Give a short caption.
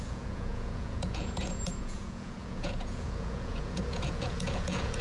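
Steady low rumble of a vehicle engine running at idle.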